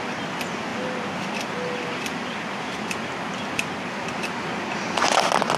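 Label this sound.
dove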